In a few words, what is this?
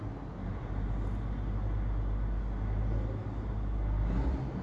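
background rumble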